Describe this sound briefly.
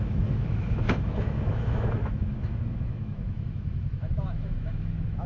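Off-road 4x4's engine running at low revs as it crawls over slickrock, a steady low rumble that rises and falls in pitch now and then, with faint voices over it.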